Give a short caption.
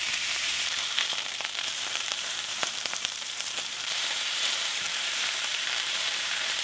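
Steaks sizzling as they sear in a hot cast iron skillet while being turned with tongs.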